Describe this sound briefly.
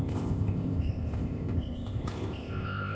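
Badminton rally: several sharp racket hits on a shuttlecock and short, high sneaker squeaks on the wooden court floor, over the steady hum of a large sports hall.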